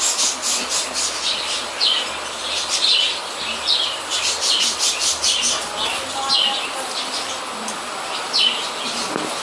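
Rapid, high-pitched chirping in short repeated runs, over a steady very high thin tone, with one sharp click near the end.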